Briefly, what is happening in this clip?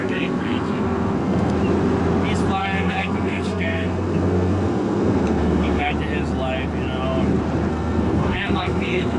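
Vehicle engine running with a steady low hum, heard inside the cab.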